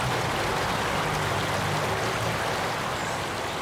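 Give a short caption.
River water flowing: a steady rushing that slowly fades out.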